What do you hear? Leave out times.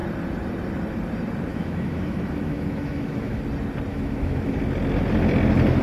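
Steady road and engine drone heard inside a vehicle cab at highway speed, mostly tyre noise with a low engine hum.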